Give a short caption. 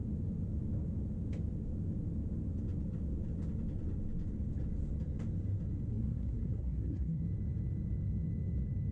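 Rhaetian Railway ABe 8/12 electric multiple unit standing with a steady low hum and rumble.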